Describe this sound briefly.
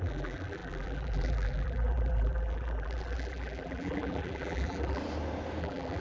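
A car driving past close by.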